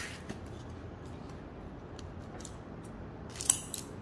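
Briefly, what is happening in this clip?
Tape being pulled off a roll and cut with scissors.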